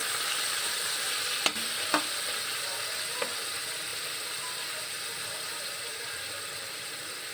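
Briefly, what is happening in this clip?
Pork pieces sizzling in oil in a wok while a metal spatula stirs them.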